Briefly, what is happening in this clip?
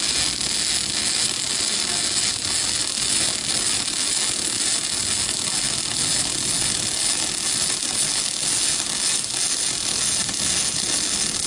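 Robotic pulsed MIG (GMAW-P) welding arc.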